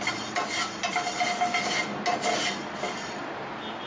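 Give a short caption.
Whole coriander seeds stirred with a wooden spatula as they roast in a nonstick frying pan: a steady run of scraping and rattling of the seeds and spatula against the pan.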